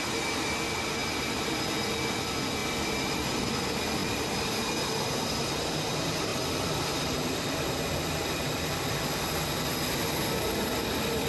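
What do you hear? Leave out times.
Carrier fighter jets' engines running on the flight deck.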